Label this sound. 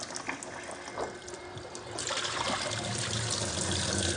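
tap water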